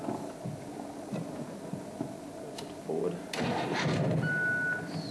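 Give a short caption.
A safari vehicle's engine idles.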